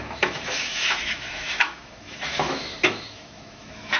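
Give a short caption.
Hands pulling a GeForce GTX graphics card out of a metal PC case: irregular clicks, knocks and scraping of screws, bracket and card against the case.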